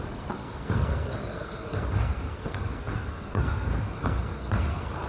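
Basketball bouncing on a court: several dull thuds roughly a second apart, with a couple of sharper smacks near the end and a brief high squeak about a second in.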